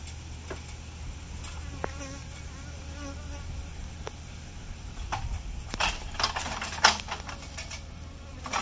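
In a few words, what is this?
honeybee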